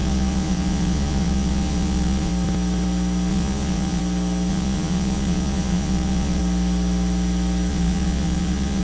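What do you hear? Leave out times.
Low, steady electrical mains hum in the audio line: a constant buzz made of several tones stacked one above another, over a low rumble.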